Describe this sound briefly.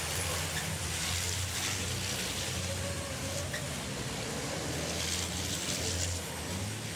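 Racing trucks' turbo-diesel engines running at full race speed as a pack of trucks passes, a dense steady drone of low engine tones under loud rushing hiss.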